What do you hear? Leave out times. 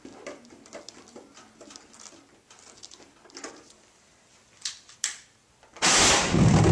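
Ethanol vapour in a 5-gallon plastic water jug igniting.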